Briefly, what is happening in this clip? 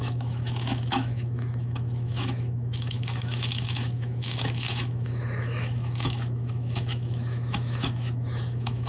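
Upright vacuum cleaner running over carpet with a steady low hum, picking up debris that crackles and rattles irregularly through the nozzle.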